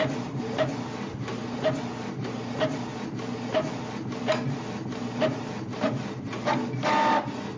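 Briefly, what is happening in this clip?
Canon Pixma TR4720 inkjet printer printing a two-sided copy.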